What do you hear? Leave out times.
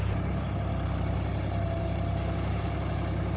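John Deere 5310 tractor's three-cylinder diesel engine running steadily under load, pulling a reversible disc plough through dry soil.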